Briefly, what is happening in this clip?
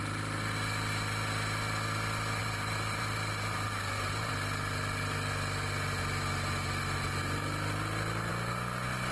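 BMW motorcycle engine running steadily up a mountain road. Its pitch sinks and climbs again a few times as the rider eases off and picks up through the bends, over a steady hiss of wind and road noise.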